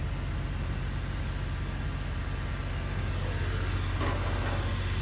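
Hitachi EX3600 excavator's Cummins QSK60 V16 diesel engine running steadily, a loud even drone.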